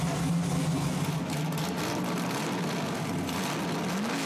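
Sand buggy's big rear-mounted engine idling steadily, with a brief small rev that rises and falls near the end.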